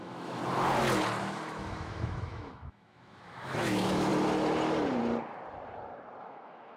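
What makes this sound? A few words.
car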